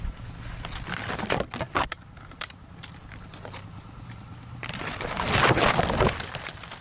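Leaves and twigs rustling and crackling as a hand-held phone is moved through the branches of a tree, with handling noise on the microphone. There are a few sharp snaps about one and a half seconds in and a longer, louder rustle around five and a half seconds in.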